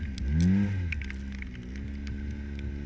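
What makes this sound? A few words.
UTV engine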